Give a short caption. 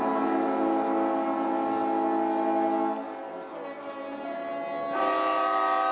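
Many yacht and boat horns sounding together in a celebratory salute, their different pitches overlapping in a long, dense chord.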